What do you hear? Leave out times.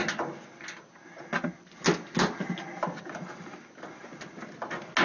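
Sharp plastic clicks and knocks from a washing machine's pressure switch as its clip tabs are pressed in and it is worked loose from its square mounting hole in the cabinet. There are several separate clicks.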